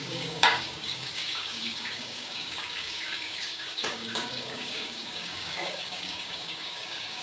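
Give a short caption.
Food sizzling steadily in a wok on a gas stove, with a few short scrapes and knocks of the cooking utensil against the pan.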